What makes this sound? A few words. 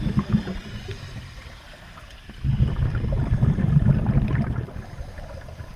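scuba bubbles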